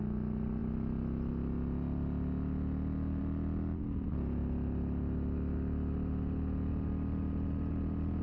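Harley-Davidson Road Glide Special's Milwaukee-Eight V-twin, fitted with S&S 475 cams and a Bassani exhaust, pulling hard under full acceleration. The engine note climbs steadily, breaks and drops at one upshift about three and a half seconds in, then climbs again.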